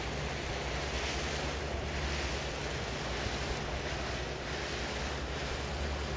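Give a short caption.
Tour paddle boat under way: a steady low engine drone under a constant rush of water along the hull, with wind buffeting the microphone in gusts.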